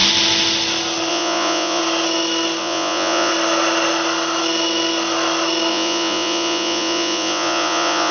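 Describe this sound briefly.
Bench belt grinder running with a steady whine and hiss as the steel of an old axe head is ground on its abrasive belt, throwing sparks.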